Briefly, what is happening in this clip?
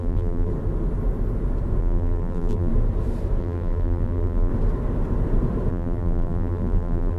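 BMW X1 20d's 2.0-litre four-cylinder diesel running on the move with a steady low road rumble.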